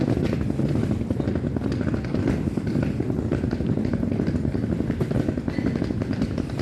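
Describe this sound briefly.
Outdoor street ambience picked up while walking, dominated by a low, uneven rumbling noise.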